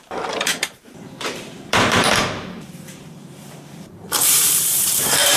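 Wire shower caddy clinking and rattling as toiletries are handled, with a sudden louder rush of noise about one and a half seconds in, then a shower spraying water as a steady hiss from about halfway through.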